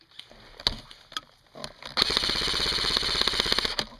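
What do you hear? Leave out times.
Airsoft electric gun firing full-auto in three long bursts of rapid shots.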